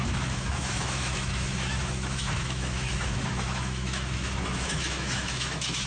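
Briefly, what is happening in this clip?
Mini excavator's diesel engine running steadily under load, with irregular crunching and cracking of building material being broken.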